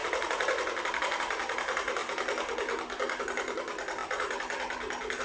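A fast, steady mechanical rattle made of rapid, evenly spaced ticks.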